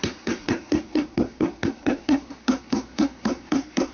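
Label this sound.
hammer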